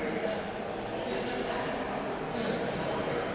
berlin, urban hospital - cafeteria
berlin, urban-hospital (urbankrankenhaus), cafeteria, just a few people
Berlin, Germany, January 2010